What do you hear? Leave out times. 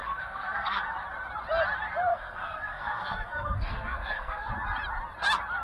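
A large flock of snow geese calling: a dense, continuous chorus of many overlapping honks, with single calls standing out above it now and then.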